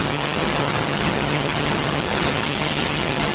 Rinckenhof, Zweibrücken, Deutschland - Sunday Morning
metalabor Wintercamp auf dem Rinckenhof / Zweibrücken
Rheinland-Pfalz, Deutschland, 23 February